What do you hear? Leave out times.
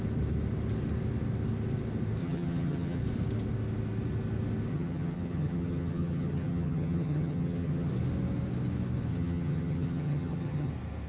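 Engine and road noise heard from inside a moving vehicle: a steady low drone whose engine tones shift in pitch several times.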